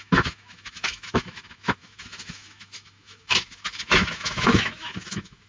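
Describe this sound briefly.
Handling noises of pine boards knocked and shifted on a wooden workbench, with a metal chain clinking, in a few separate bursts of short knocks and rattles with quiet gaps between.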